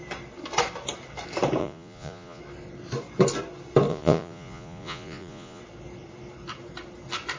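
Handling noise from test-fitting a wooden buttstock to an AK rifle's steel receiver: a few scattered knocks and light clicks of wood and metal parts being pushed together and set down, over a faint steady hum.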